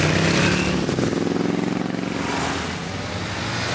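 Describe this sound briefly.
A column of motorcycles, cruisers and sport bikes, riding past one after another. Their engines swell and fade in waves as each group goes by, with the engine notes rising and falling in pitch.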